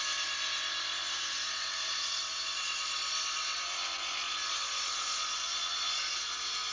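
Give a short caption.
Bench-top woodworking power tool running steadily while a plywood boat frame is held against it to bevel its edge.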